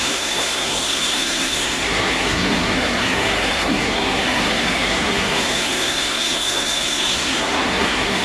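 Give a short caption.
LarMET ZRG-series board trimmer and its chain conveyors running loud and steady, with trim saws cutting boards.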